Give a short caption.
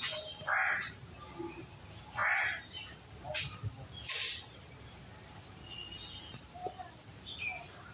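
Crows cawing.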